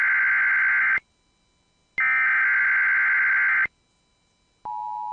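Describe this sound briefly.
Emergency Alert System SAME data tones.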